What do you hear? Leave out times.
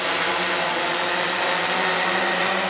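Tarot X6 hexacopter's six electric motors and 18-inch propellers humming steadily overhead as it descends on an automatic return to launch.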